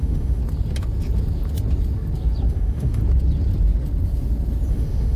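Car driving slowly, its engine and tyres making a steady low rumble heard from inside the cabin.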